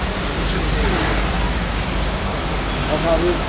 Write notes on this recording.
Playing basketball sound, Rode NT4+Zoom H4n